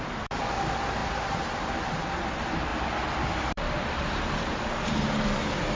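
Highway traffic passing on a wet road: a steady hiss of tyres and engines. Briefly cut out twice, and a heavy truck's low engine note comes up in the last couple of seconds.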